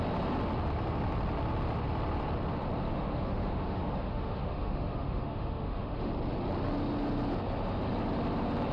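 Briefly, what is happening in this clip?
Detroit Diesel Series 60 12.7-litre diesel in a coach running loud and steady while driving.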